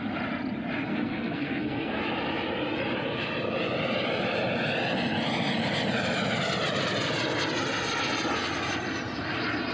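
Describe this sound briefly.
High-power electric ducted-fan RC jet flying fast passes.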